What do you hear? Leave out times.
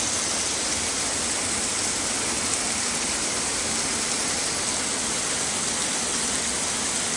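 Steady rush of falling water from a waterfall and the Cares river.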